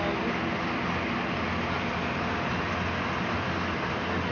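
A river boat's engine running steadily under a continuous rush of wind and water.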